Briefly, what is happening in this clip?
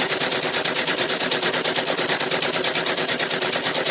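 Feiyue nine-needle embroidery machine running steadily, its needles stitching with a fast, even mechanical clatter.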